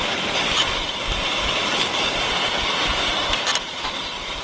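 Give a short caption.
Two handheld gas torches burning with a loud, steady rush as they heat a rusty steel caster wheel's axle.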